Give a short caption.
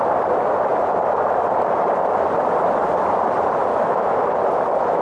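Steady, even rushing of water, unchanging throughout.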